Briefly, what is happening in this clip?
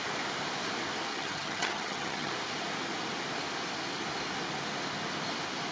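Steady, even outdoor background hiss.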